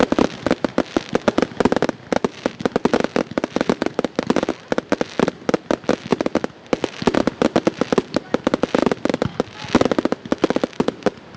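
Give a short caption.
Aerial fireworks bursting in a rapid, continuous barrage of sharp bangs and crackles.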